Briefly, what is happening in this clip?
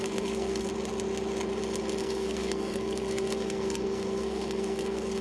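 Shielded metal arc (stick) welding: the arc of a cellulose-coated electrode crackles and sizzles steadily as it runs a downhill bead on steel pipe, with a steady engine hum underneath.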